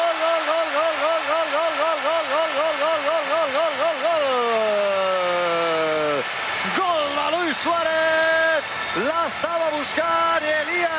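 A football commentator's drawn-out goal shout: one long held call with a fast, even warble for about four seconds, sliding down in pitch and breaking off, then more long shouted notes, over a stadium crowd cheering a goal.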